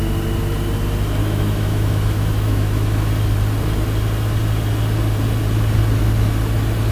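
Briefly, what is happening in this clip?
Touring motorcycle engine running under way, with wind rumble on the bike-mounted microphone.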